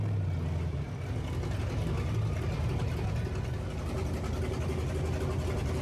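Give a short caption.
Monster truck engine running loud and deep, heard from on board.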